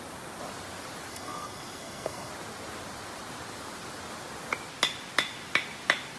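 A steady rush of running water. About four seconds in, sharp ringing metallic taps begin, evenly spaced at about three a second.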